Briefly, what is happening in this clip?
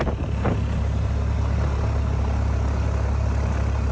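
Cessna 172SP's four-cylinder Lycoming engine and propeller running at low power, heard from inside the cabin as a loud, low drone.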